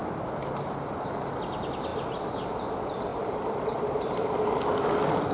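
A songbird singing a run of short, down-slurred whistled notes starting about one and a half seconds in, over a steady low background rumble that grows a little louder toward the end.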